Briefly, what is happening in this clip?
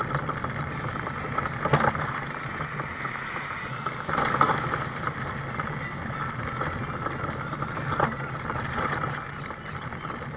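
A scooter running along a road, its steady hum and rattle picked up by a camera mounted on it, with sharp knocks from bumps scattered through.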